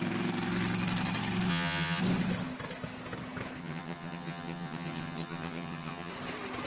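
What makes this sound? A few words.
car engine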